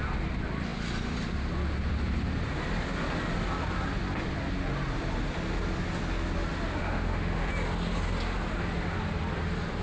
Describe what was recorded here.
In the corner, Traffic Sound, Cries of street vendors, Traditional Market